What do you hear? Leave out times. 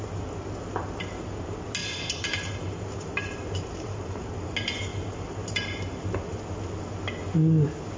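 A spatula stirs chicken in a large aluminium pot, knocking and scraping against the metal with about a dozen sharp, briefly ringing clinks over a steady low hum.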